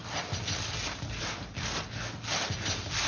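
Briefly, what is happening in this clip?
Velcro-covered body rubbing and pulling against the black velcro lining of a cone: repeated rasping scrapes and tearing surges, over a low steady hum.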